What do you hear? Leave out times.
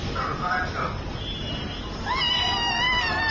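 A kitten meowing.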